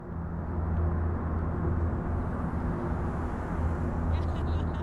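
Car engine idling, heard from inside the cabin as a steady low hum that fades in over the first second. A quick run of faint high clicks comes near the end.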